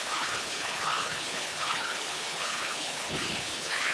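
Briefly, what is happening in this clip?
Steady outdoor hiss.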